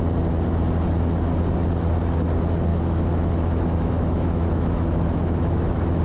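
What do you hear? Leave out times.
Engine and propeller of a CubCrafters Carbon Cub FX3 ski-plane, its horizontally opposed four-cylinder engine running at a steady, unchanging drone during the climb-out after takeoff.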